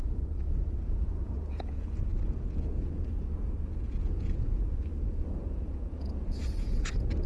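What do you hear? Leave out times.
Wind buffeting the camera microphone: an irregular low rumble that rises and falls throughout.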